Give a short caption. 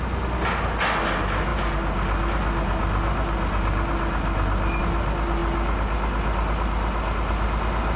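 Heavy construction-machinery engine running steadily at idle, with a low rumble.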